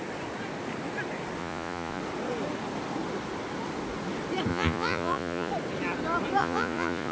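River water rushing over a line of rocks, a steady wash of running water. From about four and a half seconds in, people's voices call out over it.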